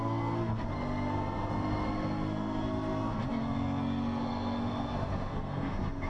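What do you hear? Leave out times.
VW Corrado's VR6 narrow-angle six-cylinder engine under full throttle, heard from inside the stripped race car's cabin.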